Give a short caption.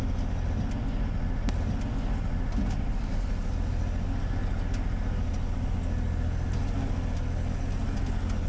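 Bobcat E42 mini excavator's diesel engine running loud and steady with a deep drone while the machine digs out crushed gravel with its bucket.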